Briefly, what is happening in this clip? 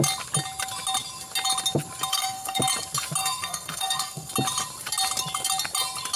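Ox-drawn wooden cart on the move.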